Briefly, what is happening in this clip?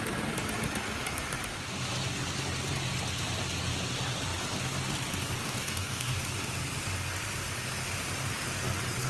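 O gauge model locomotives running on the track: a steady electric-motor hum with the noise of metal wheels rolling on the rails. It is louder for most of the stretch as trains pass close.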